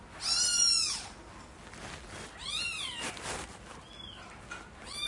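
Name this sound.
cat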